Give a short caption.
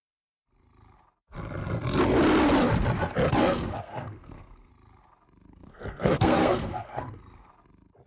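The MGM lion's trademark roar from the studio logo: a short low growl.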